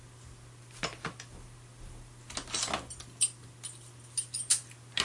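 Light, irregular metallic clinks and taps as the cut aluminium box-section bracket and a 540 RC buggy motor are handled and fitted together by hand, the loudest cluster near the end, over a steady low hum.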